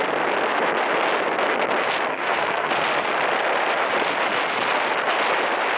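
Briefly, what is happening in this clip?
Beach ambience: a steady, even hiss of wind and surf with no distinct events.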